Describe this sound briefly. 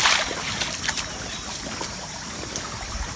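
Boots splashing and crunching on wet gravel through a shallow, trickling stream.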